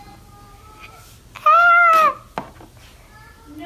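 A single loud meow lasting about half a second, about one and a half seconds in, followed shortly by a sharp click.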